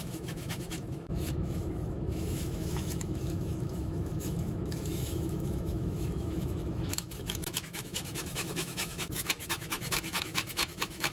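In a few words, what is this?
hacksaw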